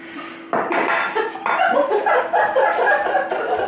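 A spoon clinking and scraping against a bowl as a liquid Jello mixture is stirred, with sharp clinks starting about a second in. Muffled voice sounds run alongside.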